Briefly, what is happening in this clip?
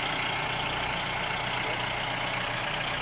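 Vehicle engine idling steadily at close range.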